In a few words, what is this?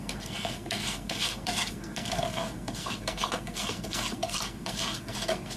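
cup scraping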